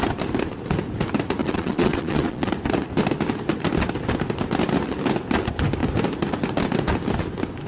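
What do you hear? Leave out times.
Fireworks crackling in a dense, continuous barrage of rapid sharp pops.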